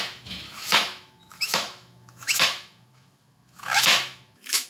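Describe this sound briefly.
Kitchen knife chopping a carrot into strips on a plastic cutting board.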